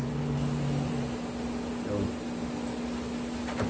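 Steady machine hum with one constant low tone underneath, and a couple of faint knocks near the end.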